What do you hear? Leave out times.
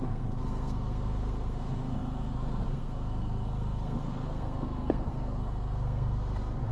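Boat engine running steadily, a constant low hum with a few faint knocks.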